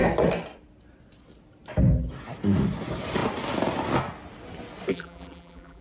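Close-miked sipping through a straw from a plastic tumbler, then a thunk as the tumbler is set down on the counter about two seconds in, followed by rustling.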